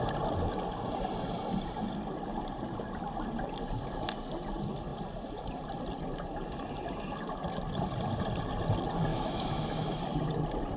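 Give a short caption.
Underwater ambience picked up by a camera in its waterproof housing: a steady muffled wash of water noise.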